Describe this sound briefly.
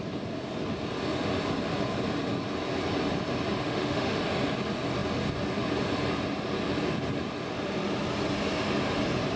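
Steady aircraft turbine noise on an airport ramp: a continuous rush with several held tones, swelling and easing a little but never stopping.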